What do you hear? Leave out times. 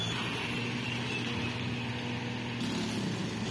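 Tata Hitachi ZAXIS 33U mini excavator's diesel engine running with a steady hum.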